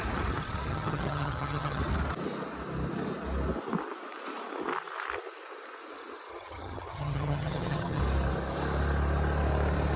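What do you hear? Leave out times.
Wind rushing over the microphone on a moving motor scooter.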